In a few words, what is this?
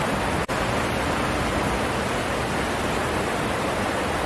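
rain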